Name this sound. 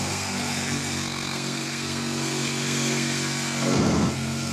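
power saw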